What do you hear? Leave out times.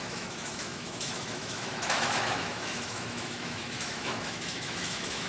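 Garage Master 1/3 HP garage door opener running, its motor humming steadily as it hauls the sectional door up its tracks with rattling and a few clunks.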